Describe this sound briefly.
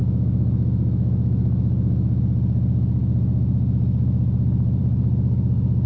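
Touring motorcycle engine running at a steady cruise, a low, even drone with the rush of air and road beneath it and no change in revs.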